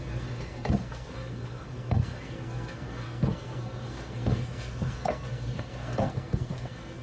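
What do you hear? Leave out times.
Cast-iron bubble-waffle pans clanking as they are closed, flipped and set down on their stand.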